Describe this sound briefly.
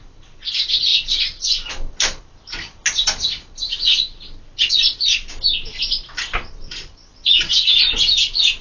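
Eurasian tree sparrows chirping in rapid runs of short, high notes as they squabble over a feeder, with sharp knocks and wing flutters from birds landing and pecking at it.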